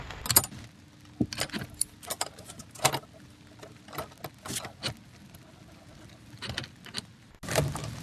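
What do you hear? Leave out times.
Scattered small clicks, knocks and metallic clinks from hands working a mini-split refrigerant line set and its flare-nut fittings at a ceiling cassette head unit.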